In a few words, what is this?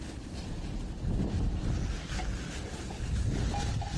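wind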